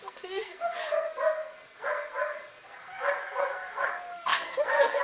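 A young woman laughing in several runs of short, quick bursts.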